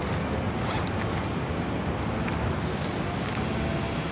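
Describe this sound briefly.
Steady waterside ambience: a constant low hum of distant city traffic, with faint small ticks and laps of calm water scattered through it.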